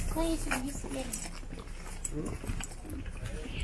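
People talking over a steady low rumble, their voices coming in short phrases.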